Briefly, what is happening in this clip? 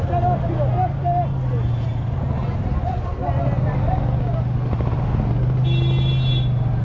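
Motorcycle engine running at low speed in slow street traffic, a steady low hum.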